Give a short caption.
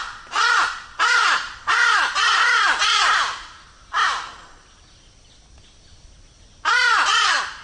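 White-billed crow (Corvus woodfordi) calling.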